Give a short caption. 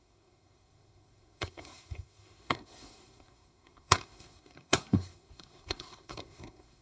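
A plastic DVD case and its packaging being handled: a scattered run of short clicks and knocks.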